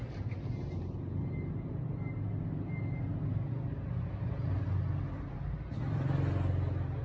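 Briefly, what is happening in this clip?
Steady low rumble of road traffic.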